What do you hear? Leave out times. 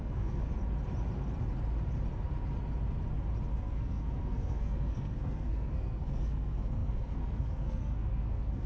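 Steady engine drone and road noise inside a short bus's cabin as it cruises on the highway, with a faint steady whine over it.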